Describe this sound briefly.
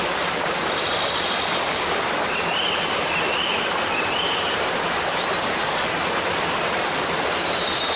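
Forest waterfall rushing steadily.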